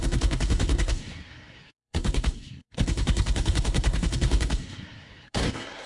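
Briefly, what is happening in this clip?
Bursts of rapid, loud, sharp cracks in quick succession, like automatic gunfire.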